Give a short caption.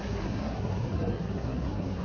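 Steady wind noise buffeting the helmet-mounted microphone while riding at a constant speed, with the Honda GTR150's single-cylinder engine humming evenly underneath.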